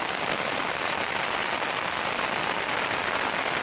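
Heavy rain falling steadily onto standing floodwater and wet ground, a dense even hiss that grows a little louder about a second in.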